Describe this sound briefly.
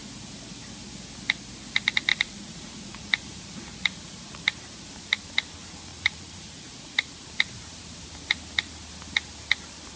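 iOS touchscreen keyboard key clicks as a password is typed: single short ticks at irregular gaps.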